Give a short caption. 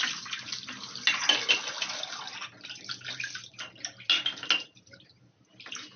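Kitchen tap running hard into a plastic basin in a steel sink.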